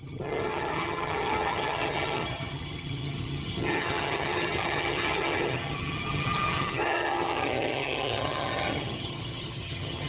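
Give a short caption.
Double-stack intermodal container cars rolling past close by, a steady rumble of steel wheels on the rails. After a cut, a freight locomotive's multi-chime air horn sounds three long blasts as it approaches a grade crossing.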